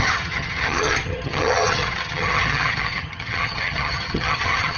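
Small hobby servos of a two-axis head-tracking camera mount whirring in short bursts as they pan and tilt the FPV camera, twice in quick succession about a second in, then more faintly.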